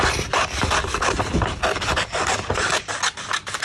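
Scissors snipping through a glossy magazine page, a quick irregular run of short cuts, several a second, with the paper rustling as it is turned.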